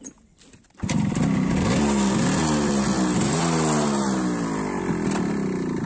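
Yamaha RX 135's two-stroke single-cylinder engine, cutting in abruptly about a second in and revved up and down several times with the bike standing.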